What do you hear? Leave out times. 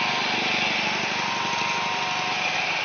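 Airbus A320 twin jet engines running at low thrust as the airliner taxis along the runway toward the listener: a steady jet drone with a faint high whine.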